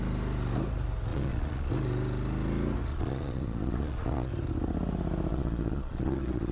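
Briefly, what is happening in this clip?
KTM 790 Adventure R's parallel-twin engine running at low to moderate revs, rising and falling in pitch as the throttle is worked, with frequent knocks and clatter as the bike rides over rocky trail.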